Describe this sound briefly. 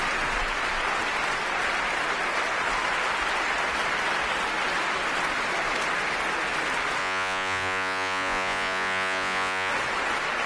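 Concert-hall audience applauding, a steady, even ovation.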